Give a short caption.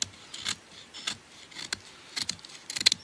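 HX Outdoors AK-47 fixed-blade knife, with a 440C stainless steel blade, shaving curls down a dry stick to make a feather stick.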